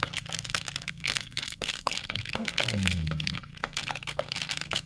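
Plastic wrapper of a Cadbury Dairy Milk chocolate bar crinkling and crackling steadily as it is handled and the chocolate broken out of it, with a brief voice near the middle.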